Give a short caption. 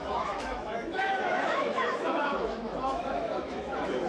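Several people talking at once in a steady run of overlapping chatter, with no single voice standing out.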